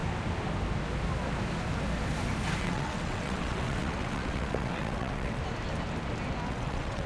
plasa catalunya entrada corte ingles
Plaça Catalunya Entrada Corte Ingles
Ingles, Corte, Entrada, Catalunya, Plasa